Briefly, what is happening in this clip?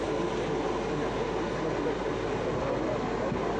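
A steady, loud engine drone with a constant hum holds throughout, under the murmur of a crowd's voices.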